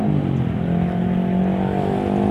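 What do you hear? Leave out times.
Diesel locomotive engine running steadily with an even, pitched hum.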